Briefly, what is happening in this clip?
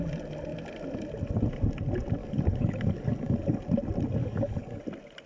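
Underwater sound on a scuba dive, heard through the camera: a steady muffled rush of water with a fine crackle.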